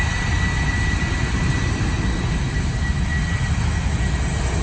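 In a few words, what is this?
jet engine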